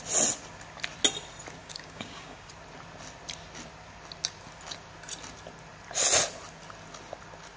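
A child eating spicy instant noodles: short breathy slurps of noodles, about half a second in and twice near the end, the loudest a little before the end, with scattered small clicks and chewing in between.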